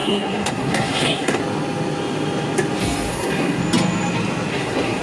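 Food-stall ambience: a steady hum of street background with several sharp metallic clinks, metal utensils knocking against aluminium cooking pots.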